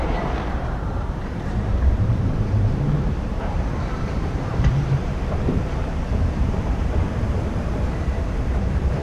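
Airport terminal background noise: a steady low rumble with a faint hubbub, heard on the move through the concourse.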